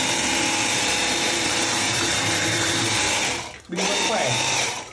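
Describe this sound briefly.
Cordless battery-powered pressure washer running steadily, its motor and pump whining as the water jet hisses into a plastic bucket.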